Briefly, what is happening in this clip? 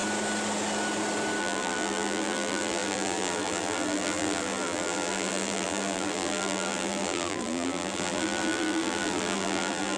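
Echo PB-580T backpack leaf blower's two-stroke engine running at high throttle with one steady pitch.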